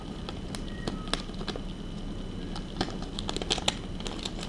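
Small clear plastic pack of offset worm hooks crinkling as it is handled, with light clicks that come more often about three seconds in.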